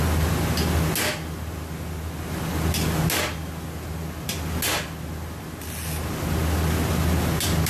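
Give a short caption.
A hammer tapping a screwdriver against a steel automatic-transmission clutch drum: about a dozen sharp metallic taps, singly and in quick pairs, irregularly spaced, over a steady low hum.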